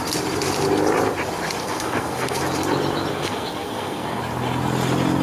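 A husky moving through dry leaf litter and undergrowth, its paws making scattered crackles and rustles. A low, steady hum comes in about half a second in and returns, louder, near the end.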